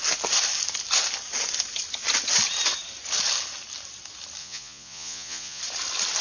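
Dry leaf litter crackling and rustling in irregular bursts as a macaque walks and forages over it.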